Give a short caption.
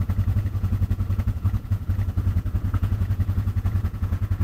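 ATV engines idling low and steady while the machines sit stopped.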